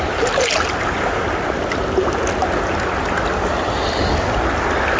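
Creek water rushing steadily over rocks in the shallows, with one brief sharp noise under a second in.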